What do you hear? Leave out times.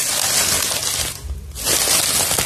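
Packaging being crinkled and torn as cookware is taken out of its box: irregular rustling and crackling.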